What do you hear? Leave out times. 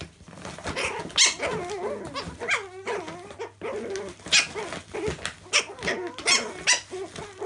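Two chihuahua puppies play-fighting.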